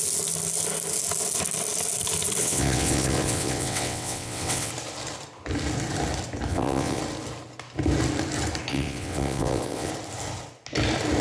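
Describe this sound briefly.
Hand-cranked meat grinder crushing M&M candies: a continuous crunching and grinding as the candy shells are broken in the auger and forced through the cutting plate.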